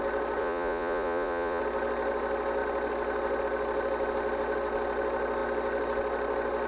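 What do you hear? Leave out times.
8mm film projector running: a steady mechanical whir with a constant hum that never changes.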